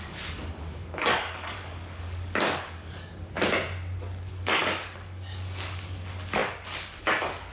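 Brass plumbing fittings being handled and set down one by one on a ceramic tile floor: about six sharp knocks about a second apart, over a steady low hum.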